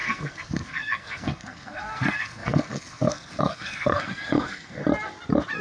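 Pigs grunting, a steady run of short grunts about two a second, with a few higher-pitched calls in the first couple of seconds.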